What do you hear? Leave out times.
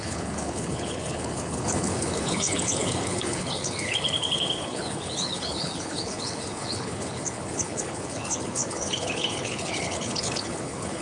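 Wild birds chirping and calling now and then.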